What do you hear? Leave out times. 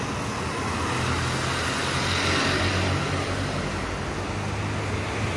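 City buses' diesel engines running as they drive past close by, over steady road traffic noise.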